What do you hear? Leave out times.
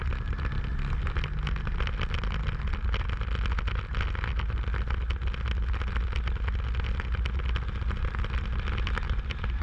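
Motorcycle ridden on the road, heard from the bike itself: the engine running under way with heavy wind rumble on the microphone, steady throughout.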